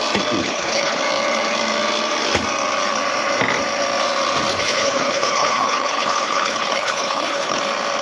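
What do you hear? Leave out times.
A motor-driven power tool running steadily with a steady hum.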